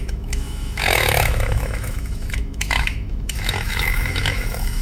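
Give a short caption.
Thin metal pick scraping old double-sided adhesive tape off the edge of an iPhone back cover: light, irregular scratching and clicking.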